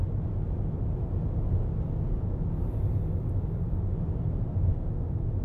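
Steady low road and tyre rumble heard from inside a car cabin at highway speed.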